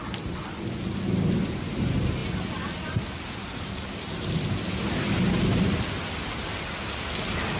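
Heavy rain pouring down in a thunderstorm, a steady hiss, with low rumbles that swell and fade about three times and a single sharp tap about three seconds in.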